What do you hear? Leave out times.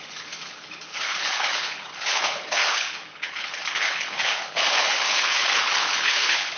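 Baking paper crackling and rustling under hands as pizza dough is pressed out and spread across it, a loud, continuous crinkle with brief pauses.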